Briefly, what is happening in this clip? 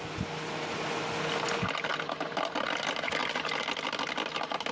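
Rice and chicken sizzling on a hot griddle plate as they are stir-fried with chopsticks into fried rice.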